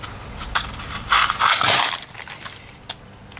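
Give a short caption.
Hands rummaging through clutter on a wooden desk in search of a small dropped part: objects shifted and knocked.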